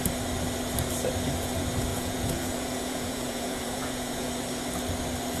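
Steady electrical hum with one low tone and a faint hiss beneath it, from the microsoldering bench equipment; the tone cuts off just before the end.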